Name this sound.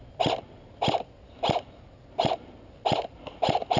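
airsoft gun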